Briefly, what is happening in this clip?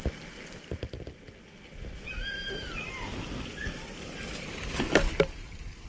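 Low rumble of wind on the microphone, with scattered clicks and knocks from handling the fishing pliers and the prawn.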